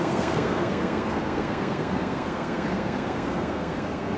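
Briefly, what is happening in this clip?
Steady rushing noise of wind and water.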